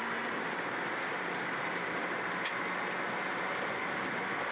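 Rally car at speed on a gravel road, heard inside its cockpit: a steady engine drone under a continuous rushing noise of tyres on gravel, with one sharp tick about two and a half seconds in.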